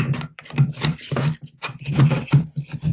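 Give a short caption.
A plastic filament spool on a metal rod being handled and fitted into an acrylic spool holder: a run of irregular clicks, knocks and scraping of plastic on plastic.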